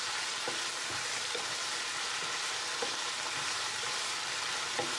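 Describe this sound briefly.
A stir-fry of bean sprouts and mushrooms sizzling steadily in a nonstick frying pan as a wooden spatula turns it, scraping and tapping against the pan at irregular moments over the sizzle.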